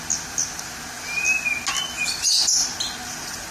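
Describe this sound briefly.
Small birds chirping faintly in the background.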